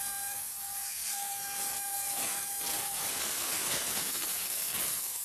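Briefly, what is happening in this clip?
A steady hiss over a faint, steady machine whine.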